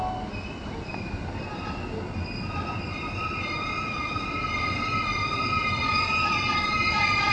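205-series electric commuter train pulling into a station: a rumble of wheels on rail that grows louder as it nears, with a high, steady wheel and brake squeal building from about two seconds in as it slows for the platform.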